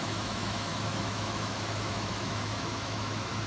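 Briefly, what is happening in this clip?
Richiger R950MX grain bagger and its truck unloader auger running steadily, bagging high-moisture corn: a continuous machinery drone with a low hum and a few steady tones over a rushing noise.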